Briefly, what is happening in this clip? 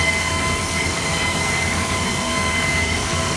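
Stone-cutting machine running with a steady mechanical noise and several constant high whining tones over a low hum.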